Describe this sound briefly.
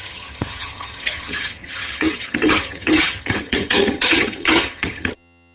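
Parotta dough sizzling in oil on a hot dosa tawa.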